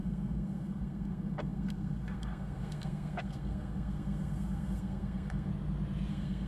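Norfolk Southern diesel locomotives rumbling steadily, heard through the closed window of a car, with scattered taps of raindrops on the car. A faint hiss comes in near the end.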